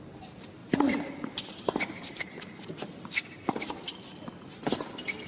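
Tennis rally on a hard court: a serve struck about a second in, then rackets hitting the ball back and forth at uneven intervals, with shoes squeaking and scuffing on the court between shots.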